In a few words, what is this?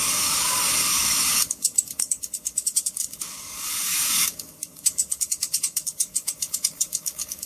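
electric arc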